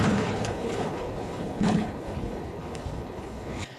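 A clear plastic food-safe container full of brine being handled: a sharp knock just after the start and a duller thump a little before two seconds, over faint background noise that fades away.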